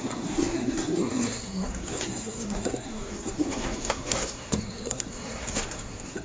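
Domestic pigeons cooing in a loft, low and wavering. A few sharp clicks come about halfway through.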